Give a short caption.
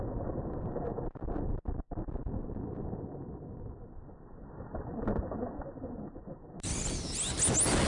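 Onboard microphone of a brushless electric 1/10 Traxxas E-Revo RC truck at speed, overloaded by heavy wind buffeting and the rumble of tyres and chassis vibration on the track; the sound is muffled and dull.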